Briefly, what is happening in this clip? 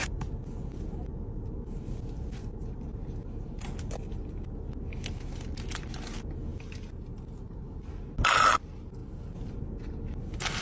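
Close-up eating and food-handling sounds: crunching bites, wrapper rustling and scrapes in short, separate bursts over a low steady background.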